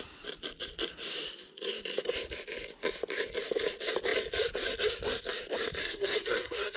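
Fillet knife sawing back and forth to skin a walleye fillet on a frying pan used as a cutting board: a rapid, irregular scraping and rasping of blade on skin and pan.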